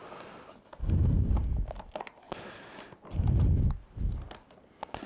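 Handling noises from a shop vac being assembled: two longer low rubbing sounds as parts are worked inside the plastic canister, with small clicks and taps in between.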